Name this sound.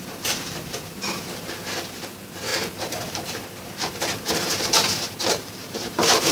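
paper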